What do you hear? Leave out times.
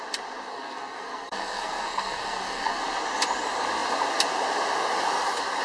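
Lorry cab interior while driving.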